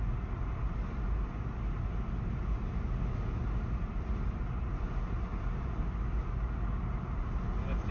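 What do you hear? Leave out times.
Steady road noise inside a moving car's cabin: a low rumble of tyres and engine at driving speed, with a few faint clicks.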